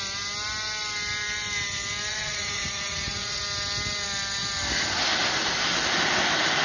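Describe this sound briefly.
A steady machine whine with a few faint clicks.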